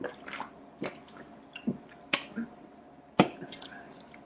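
A person gulping a drink from an aluminium can: wet swallowing and mouth clicks, with three sharper clicks roughly a second apart.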